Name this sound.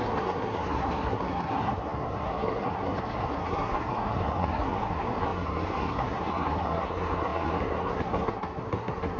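train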